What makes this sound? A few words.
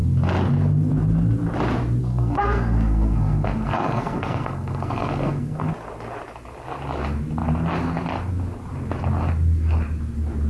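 martial arts form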